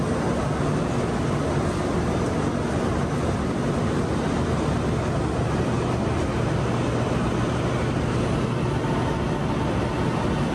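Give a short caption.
Metro train standing at the platform with a steady hum from its onboard equipment.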